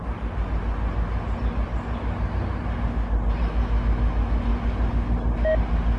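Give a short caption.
VIA Rail F40PH diesel-electric locomotive approaching slowly with its passenger train, a low pulsing engine rumble growing steadily louder.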